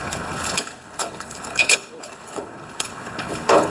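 A handful of knocks and scuffs as a person climbs onto a compact tractor and settles onto its newly bolted-on seat, with two louder clunks, one about two seconds in and one near the end.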